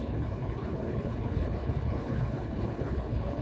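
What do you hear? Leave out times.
Steady low rumbling noise.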